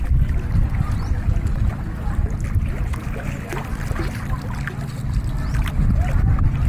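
Gusty wind rumbling on the microphone over open river water, with faint lapping of small waves.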